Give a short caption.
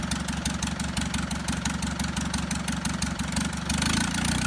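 Yanmar diesel tractor engine running steadily on its newly fitted injector, with a crisp even firing beat.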